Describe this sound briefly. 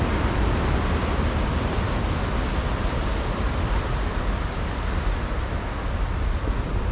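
Small waves breaking and washing up a sandy beach on a calm sea, with wind noise on the microphone.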